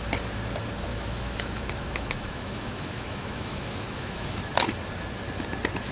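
Red pepper flakes shaken from a spice jar into a plastic zip-top bag of marinade: faint scattered clicks and rustling of the bag, with the loudest tap about four and a half seconds in.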